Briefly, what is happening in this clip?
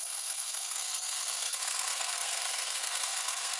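Power saw running with a steady motor whine.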